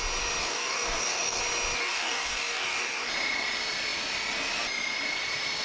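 Electric belt sander running steadily as it sands a wooden shelf board, a constant motor whine whose pitch shifts a little twice as the sander is worked.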